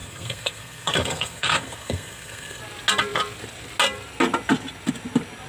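Stirring pork and string beans in a wok: a utensil scraping and knocking against the pan at an irregular pace, over a low sizzle of frying.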